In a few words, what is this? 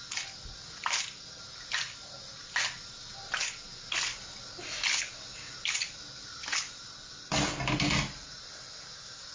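simmering sauce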